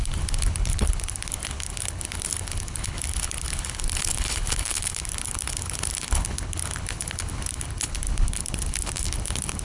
Houliao, Fangyuan Township - The sound of fire
Old people are burning dry leaves and branches, Zoom H6